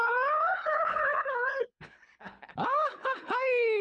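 Men's voices doing the Mexican grito, the ranchera yell: first a long held yell for nearly two seconds, then after a short break a string of yelps that rise and fall in pitch, ending in a long falling cry.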